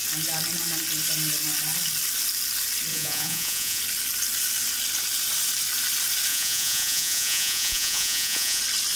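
Pork belly cubes sizzling steadily as they fry in their own rendered fat in an electric skillet with no added oil.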